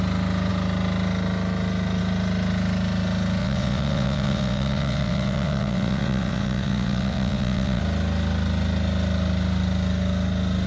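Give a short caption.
Diesel generator engine on a hybrid robotic platform running steadily, charging the platform's battery.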